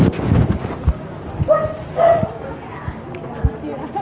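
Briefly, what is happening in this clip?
Phone microphone being handled.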